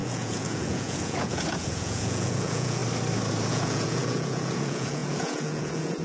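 Snowmobile engine running steadily under way over snow, with a constant rush of wind and track noise. Two brief knocks come a little under one and a half seconds in.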